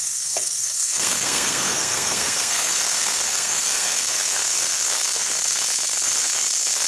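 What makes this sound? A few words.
pressure cooker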